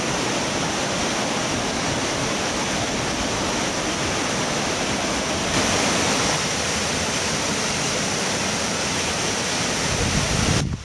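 High water rushing through the open gates of a lake dam: a steady, loud whitewater rush that cuts off suddenly near the end.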